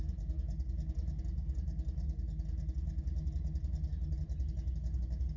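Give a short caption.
1967 Chevrolet C10 pickup's engine running at a steady idle.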